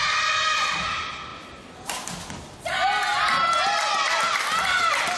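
Girls' voices shouting and calling out in long, high, held cries across a large echoing sports hall, with one sudden loud thud a little past one and a half seconds in.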